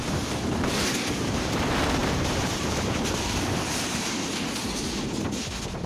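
Violent storm wind blasting across the microphone in a loud, continuous rush that eases briefly about five and a half seconds in before surging again.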